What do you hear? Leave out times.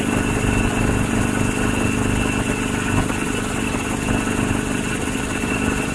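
Quadcopter drone's motors and propellers whirring in a steady, continuous hum.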